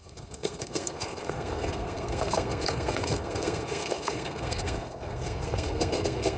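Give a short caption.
Whittling knife slicing shavings off a small piece of Christmas-tree wood.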